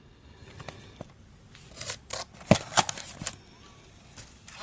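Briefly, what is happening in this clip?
Sony Handycam CCD-TRV138 camcorder's cassette mechanism working.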